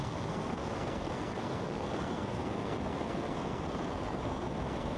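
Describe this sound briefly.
Steady driving noise from a moving vehicle: engine, road and wind noise without a break.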